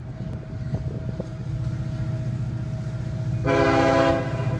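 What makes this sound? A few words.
freight train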